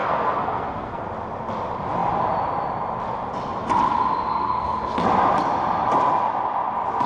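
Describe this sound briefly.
Racquetball rally in an enclosed court.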